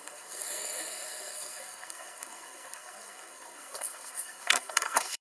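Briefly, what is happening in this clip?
Underwater sound of a scuba diver breathing.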